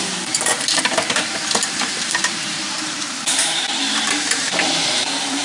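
Sharp plastic clicks and knocks from handling a front-load washing machine's detergent drawer and casing, the loudest a single click just after the start, then scattered clicks for a couple of seconds, then faint steady hiss with a few light ticks.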